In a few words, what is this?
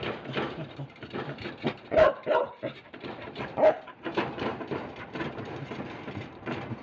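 dog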